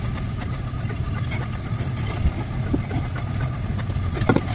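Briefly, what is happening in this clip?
Water splashed at a bathroom sink to rinse shaving lather off the face.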